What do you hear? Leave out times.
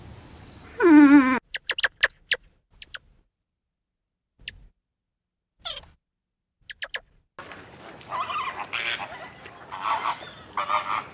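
Scattered sharp clicks and short squeaks.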